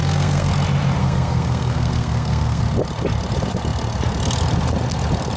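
1951 McCormick-Deering W-4 tractor's four-cylinder engine running steadily as the tractor drives slowly, with a single sharp knock about three seconds in.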